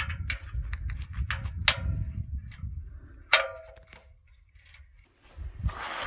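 Sharp metallic clicks and clinks, about half a dozen, a few with a brief ring, from wire and a hand tool being worked against an aluminium ladder, over a low rumble. About five and a half seconds in, a rough rustling noise of hands working a straw-and-clay cob mix begins.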